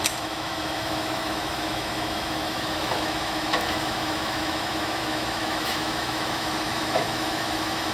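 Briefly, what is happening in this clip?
Warner & Swasey No. 3 ram-type turret lathe running with a steady hum.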